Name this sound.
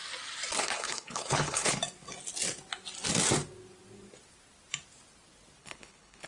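plastic bag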